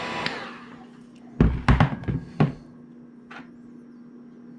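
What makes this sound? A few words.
heat gun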